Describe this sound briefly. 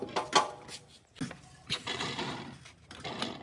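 Small metal parts and hand tools being handled during disassembly.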